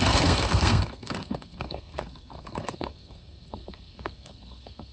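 A plastic zip bag of clear crunchy slime beads crinkling and rattling for about a second, then scattered light clicks as individual beads are picked out and pressed into the slime.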